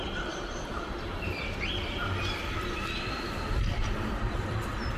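Outdoor city-street ambience: a steady low rumble of traffic, with a few short high chirps and a louder low swell about four seconds in.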